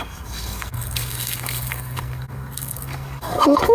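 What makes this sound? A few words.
shout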